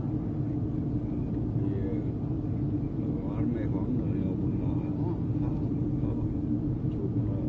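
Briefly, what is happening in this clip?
Steady road and engine drone heard inside the cabin of a moving car, with a man's voice speaking at times over it.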